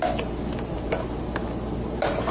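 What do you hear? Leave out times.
A wire whisk and silicone spatula stirring a thin egg and coconut milk mixture in a stainless steel bowl: faint scraping and sloshing with a few scattered sharp clicks against the steel.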